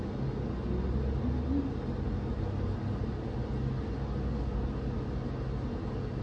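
Steady low mechanical hum with a few faint steady tones in it, unbroken throughout.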